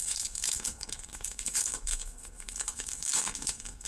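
Wrapper of a Topps Chrome trading-card pack crinkling and tearing as it is ripped open by hand, in a run of short crackles, the loudest and longest one about three seconds in.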